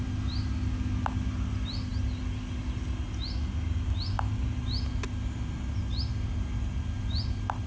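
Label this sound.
bird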